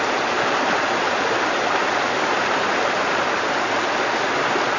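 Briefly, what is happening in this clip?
Shallow rocky stream running over small cascades between boulders: a steady, even rush and splash of water.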